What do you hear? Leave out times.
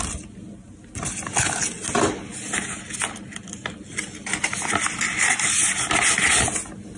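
Sports cards in plastic sleeves and rigid clear holders being handled and slid against each other, giving irregular bursts of plastic rustling and scraping.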